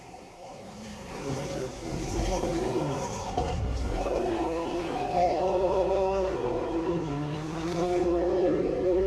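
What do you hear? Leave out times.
Car engine accelerating hard through the gears, heard from inside the cabin.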